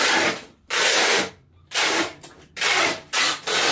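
Packing tape being pulled off a handheld tape dispenser and run along a cardboard box: six loud, ripping strokes of about half a second each, separated by short pauses.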